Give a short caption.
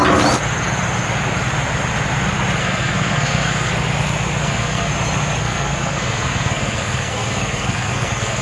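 A steady low hum with a light hiss.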